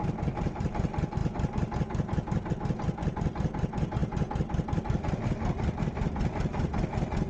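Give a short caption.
Engine-driven sugarcane juice crusher running steadily in a fast, even chugging beat as cane stalks are pressed through its rollers.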